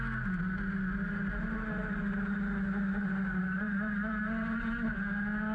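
KZ kart's 125cc two-stroke gearbox engine running at racing speed, heard onboard. Its note drops a little under half a second in, then climbs slowly back up over the next few seconds.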